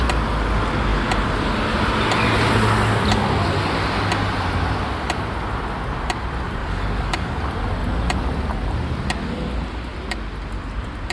Stoppenberg, Essen, Deutschland - essen, am schultenhof, traffic light sound signals
An einer Ampelanlage an einer Kreuzung. Das Klicken der Signalgeber für blinde Menschen und das sonore Brummen einer Vibrationsschaltung bei Grün im allgemeinen Verkehrstreiben.
At a traffic light at a crossing. The click sounds of the audible system for blind people and the sonorous hum of a vibration as th traffic light turns green sounding inside the overall traffic noise.
Projekt - Stadtklang//: Hörorte - topographic field recordings and social ambiences
29 April 2014, 11:30